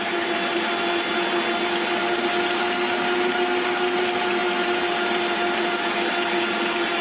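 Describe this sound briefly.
Stand mixer running at top speed, kneading a very wet, 100%-hydration pizza dough in a stainless steel bowl: a steady motor whine that holds the same pitch and level throughout.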